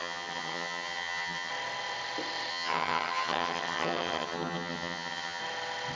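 Steady whine of a cricket bowling machine's motors and spinning wheels, with several fixed tones, growing louder about two and a half seconds in. A few short knocks follow, among them the bat striking the ball.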